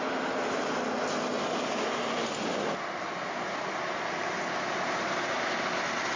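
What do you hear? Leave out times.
Lorries driving on a paved road close to the microphone.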